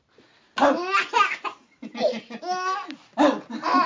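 A baby laughing in repeated bursts, beginning just under a second in after a short quiet.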